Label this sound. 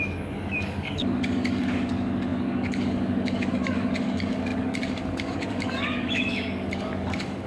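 machine hum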